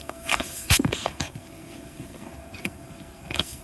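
Handling noise close to the microphone: a few light, sharp clicks and knocks, the loudest about a second in and a smaller one near the end.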